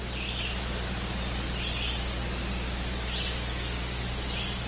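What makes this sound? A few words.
bird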